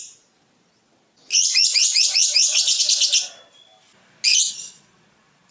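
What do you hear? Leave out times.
Fischer's lovebird calling.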